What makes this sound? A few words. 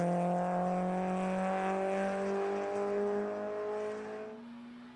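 car engine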